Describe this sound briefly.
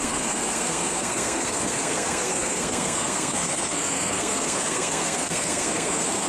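Rocky stream rushing over and between boulders below a waterfall: a steady, even rush of white water.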